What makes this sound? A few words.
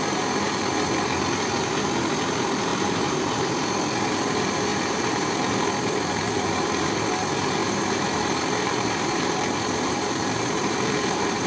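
gas torch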